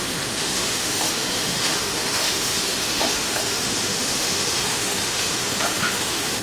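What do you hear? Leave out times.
Diced pancetta frying in olive oil in a stainless steel skillet: a steady sizzle with scattered small pops.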